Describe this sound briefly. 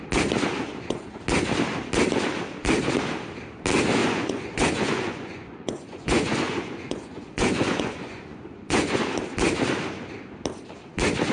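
Thunder King 100-shot firework cake firing.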